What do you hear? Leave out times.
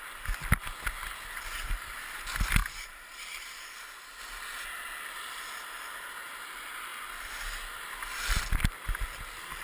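Skis running and scraping over snow, a steady rushing noise heard through a helmet-mounted GoPro, with irregular sharp knocks as the skis hit bumps.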